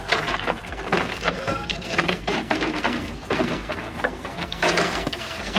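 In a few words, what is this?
footsteps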